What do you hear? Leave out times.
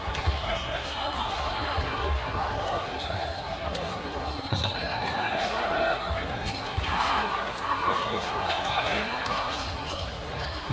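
Sports hall hubbub: many players' voices overlapping, with dodgeballs bouncing on the wooden floor now and then.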